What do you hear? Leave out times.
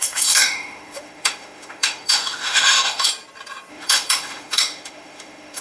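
Thin steel reproduction Tonka tandem wheel plates clinking and scraping against a pressed-steel toy truck frame as they are handled and fitted. It is an irregular series of light metallic clicks and taps.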